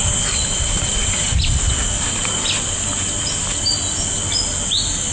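Steady high-pitched chorus of insects, with a few short faint bird chirps and a brief low bump about one and a half seconds in.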